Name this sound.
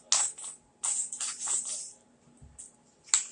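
squeeze bottle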